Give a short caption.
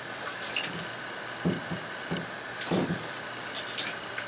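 Bathtub water splashing and dripping in a handful of short, separate sounds as a hand-held RC model submarine is moved in the water.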